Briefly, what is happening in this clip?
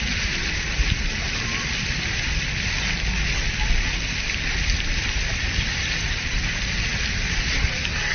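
Steady outdoor background noise: an even hiss with a low rumble underneath, unbroken and without any clear calls or voices.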